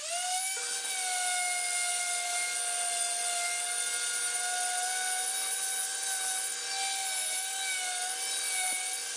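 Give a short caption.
DeWalt random orbit sander with a dust-extraction hose attached, spinning up and running steadily while sanding an oak frame with 120-grit paper.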